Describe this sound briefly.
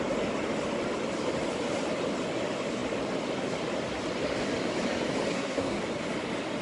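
Ocean surf breaking offshore and washing up the sand: a steady rush that swells and eases as each wave comes in.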